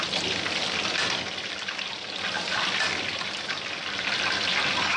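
Chicken cubes sizzling in hot oil at the end of deep-frying: a steady hiss full of small crackles as the pieces are scooped out with a metal slotted skimmer.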